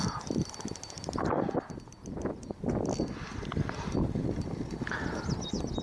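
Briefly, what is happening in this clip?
Rod and reel being worked while playing a hooked carp: irregular clicks and knocks from the reel and from handling.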